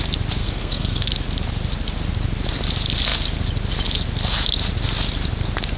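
Low wind rumble on the microphone, with clusters of faint, high, quick chirping calls from birds coming and going, busiest around three and four and a half seconds in.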